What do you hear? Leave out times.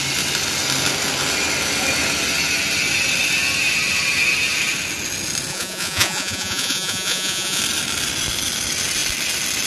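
Welding arc of a CLOOS CAL 120/30 linear seam welder burning along the seam: a steady, crackling hiss.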